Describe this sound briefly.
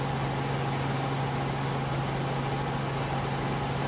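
Helicopter cabin noise in cruise flight: the engine and rotors make a loud, steady drone, a constant low hum over a dense rushing noise, unchanging throughout.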